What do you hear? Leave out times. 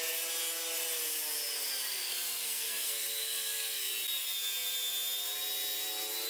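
Electric angle grinder with a cutting disc cutting into an LCD monitor screen: a hissing grind over a motor whine whose pitch sags and recovers as the disc bites.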